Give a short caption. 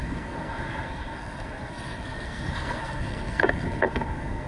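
Choppy water lapping against a kayak's hull, a steady rushing noise, with three sharp knocks.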